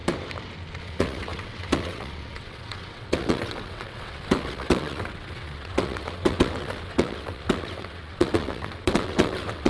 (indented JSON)
{
  "title": "Sanmin Rd., Baozhong Township - Matsu Pilgrimage Procession",
  "date": "2017-03-01 15:47:00",
  "description": "Firecrackers and fireworks, Many people gathered at the intersection, Matsu Pilgrimage Procession",
  "latitude": "23.70",
  "longitude": "120.31",
  "altitude": "12",
  "timezone": "Asia/Taipei"
}